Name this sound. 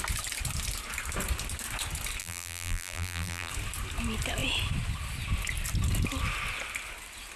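water trickle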